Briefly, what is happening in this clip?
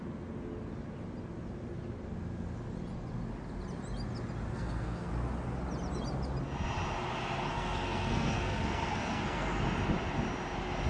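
Twin rear-mounted turbofan engines of a Bombardier Challenger business jet running, a steady jet rush with a high whine.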